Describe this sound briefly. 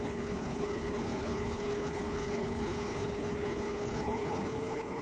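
Sany SYG5230THB 370C-8 concrete boom pump's engine and hydraulics running steadily as the boom unfolds: a continuous hum with whining tones that shift slightly in pitch a few times as the hydraulics take load.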